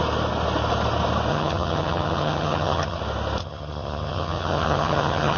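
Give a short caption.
Diesel tractor engine running steadily under load while driving a rotavator that churns the soil. The rotavator adds a rough, steady noise over the engine's low drone, which dips briefly a few times.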